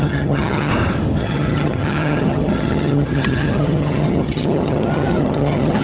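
Steady rush of wind over the microphone of a parachutist descending under a round canopy.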